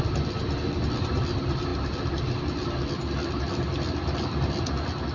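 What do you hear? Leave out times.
Heavy diesel machinery running.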